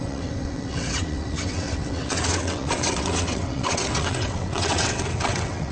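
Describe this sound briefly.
Electric RC truck on a G6-01 chassis running on concrete.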